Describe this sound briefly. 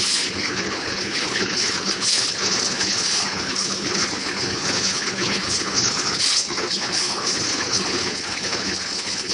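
Portable tilting-drum concrete mixer running steadily, its engine humming evenly under a scattered clatter from the turning drum.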